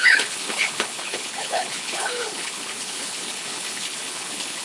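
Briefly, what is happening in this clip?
Heavy rain falling steadily on pavement and gravel, with short voices and higher-pitched calls breaking in now and then.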